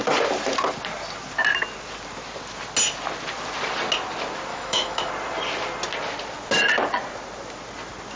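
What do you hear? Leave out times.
China tableware clinking as soup is served: a tureen lid and a ladle knocking against porcelain bowls in scattered light clinks.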